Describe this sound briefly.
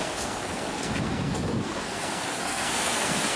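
Small waves breaking and washing up on a sandy shore.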